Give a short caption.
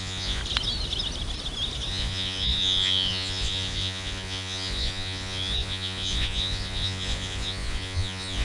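A flock of small songbirds feeding at a seed feeder, mainly Eurasian siskins and greenfinches with tits, twittering and chirping continuously. Several clear, short falling calls stand out over the chatter.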